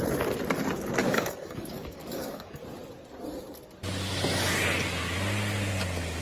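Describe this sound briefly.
Street noise.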